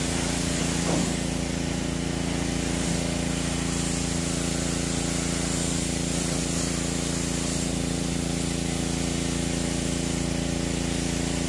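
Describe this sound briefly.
Pressure washer running steadily with a constant motor hum, its wand spraying a hissing jet of water onto a car.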